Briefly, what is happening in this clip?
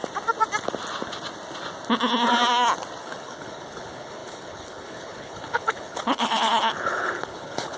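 Goats bleating.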